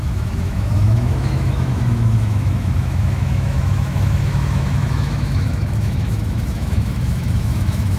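Classic cars, a Mustang convertible and then a Chevelle SS, driving slowly past. Their engines give a steady low rumble that swells a little about half a second in and again near the end.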